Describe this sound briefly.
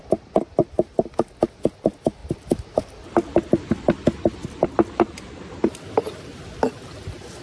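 Cleaver mincing raw chicken and onion on a wooden cutting board.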